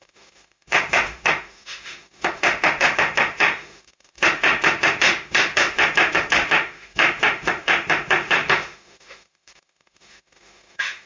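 Kitchen knife slicing a red bell pepper on a plastic cutting board: quick, even chops at about five a second, in four runs with short pauses, stopping about nine seconds in. One softer knock follows near the end.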